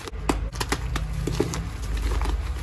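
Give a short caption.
Reformed gym chalk blocks crushed and crumbled between bare fingers.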